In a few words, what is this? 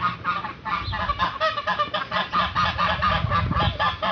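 goose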